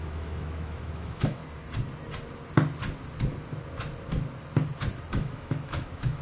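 Kitchen knife chopping moringa (malunggay) leaves on a wooden cutting board: a quick run of knocks, about three a second, starting about one and a half seconds in. Before that, a steady low hum that cuts off.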